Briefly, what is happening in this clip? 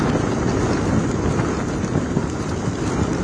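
Gusty cyclone wind buffeting the microphone with a low rumble, over a steady rush of rain.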